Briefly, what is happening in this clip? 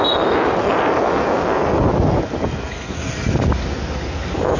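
City street traffic of cycle rickshaws and auto-rickshaws heard from a moving vehicle, with wind gusting on the microphone in swells.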